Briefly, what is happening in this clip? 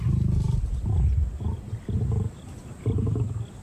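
Lions growling in a fight over a carcass, a male lion pulling rank to drive lionesses off the kill.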